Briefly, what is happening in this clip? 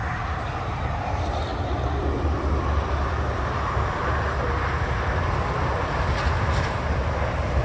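Traffic passing on a multi-lane highway.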